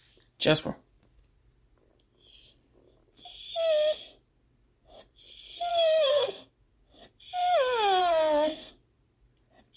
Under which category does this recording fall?
Sound effects > Animals